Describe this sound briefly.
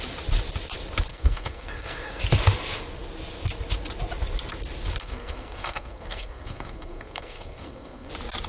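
Scattered sharp clicks and taps with light rustling from a laptop's chiclet keyboard, with its metal back plate and plastic frame, being handled and lifted out of the laptop.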